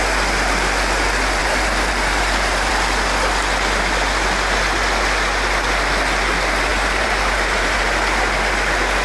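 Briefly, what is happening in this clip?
Shallow rocky mountain stream running over riffles, a steady rush of water.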